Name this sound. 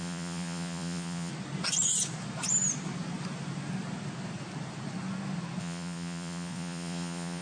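monkey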